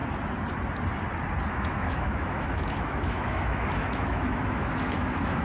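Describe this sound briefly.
Steady outdoor background noise, a low rumble under a soft hiss, with scattered light ticks and scuffs.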